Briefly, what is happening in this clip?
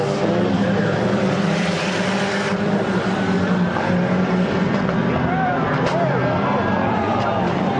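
Several Hornet-class four-cylinder compact race cars running together on a dirt oval, their engines revving up and down as they pass.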